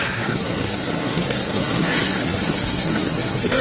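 Heavy rain pouring steadily on a car's roof and glass, heard from inside the cabin.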